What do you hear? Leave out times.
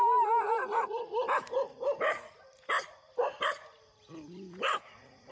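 A dog barking again and again, with single sharp barks and quick runs of barks.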